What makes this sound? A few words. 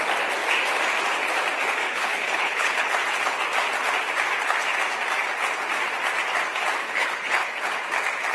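applause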